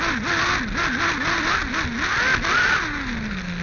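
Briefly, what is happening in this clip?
The two-stroke nitro glow engine of a Team Associated RC8B 1/8-scale buggy, heard up close from on board.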